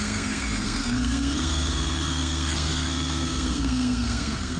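Makita DDF451 18 V brushed cordless drill-driver running with no load, squeezed on the trigger: its motor and gearbox whine rises in pitch over the first second and a half, holds steady, then falls near the end as the trigger is eased off, showing the variable speed from zero.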